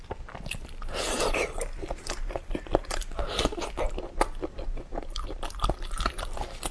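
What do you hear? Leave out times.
Close-miked eating sounds.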